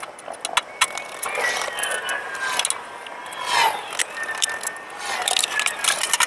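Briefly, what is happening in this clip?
Metal clinks, taps and scrapes of hand work on the wheels and axles of small poly lawn carts, as rims are taken off and fitted.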